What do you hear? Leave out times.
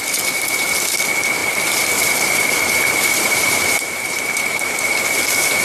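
Night forest ambience: a steady, high-pitched insect trill held without a break over an even background hiss.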